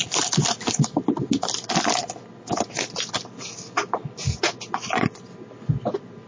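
Trading-card pack wrapper crinkling and cards being handled, a run of short crackles and ticks that thins out, with a last sharp crackle about five seconds in.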